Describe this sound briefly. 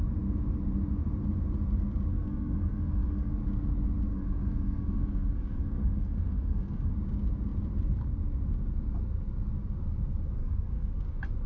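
Car being driven: a steady low rumble of engine and tyres on the road.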